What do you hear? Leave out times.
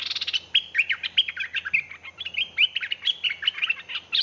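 Merbah lekir bulbuls calling.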